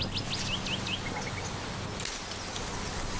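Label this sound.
axe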